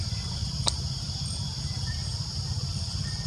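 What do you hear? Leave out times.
Steady tropical forest insect chorus, an even high-pitched buzz, over a low steady rumble, with a few brief clicks.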